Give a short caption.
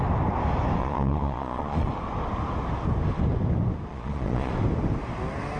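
Wind rumbling on the microphone of a cyclist's camera while riding.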